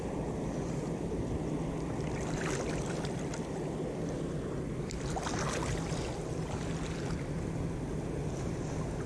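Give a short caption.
Choppy sea water lapping and sloshing around a wading angler, with wind on the microphone and a steady low hum like a boat's engine. Several short splashes break through it.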